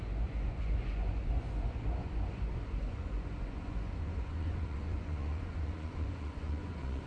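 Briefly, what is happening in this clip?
Low rumble of a Kajang Line MRT car (Siemens Inspiro) heard from inside, easing as the train slows into a station.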